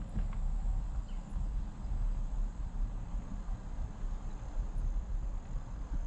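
A mountain bike rolling along a dirt trail: a steady low rumble of tyres and wind buffeting the microphone, with a few light rattles in the first half-second.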